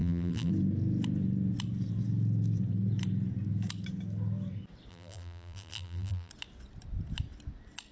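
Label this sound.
scissors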